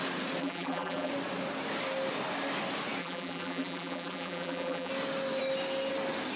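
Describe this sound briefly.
Hay-loading machinery and a forklift running steadily, with a steady whine that wavers a little in pitch over a lower hum.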